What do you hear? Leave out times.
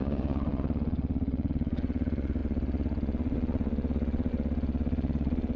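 KTM LC4 Enduro's single-cylinder engine running steadily at low revs, close to the microphone, with a fast even pulse.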